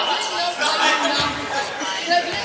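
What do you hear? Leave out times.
Volleyball players shouting and calling out in a large gym.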